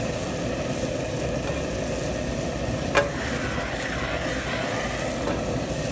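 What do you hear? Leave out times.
Chicken, diced vegetables and egg sizzling in a nonstick frying pan as they are stirred and scraped with a plastic spatula, with a few sharp taps of the spatula on the pan.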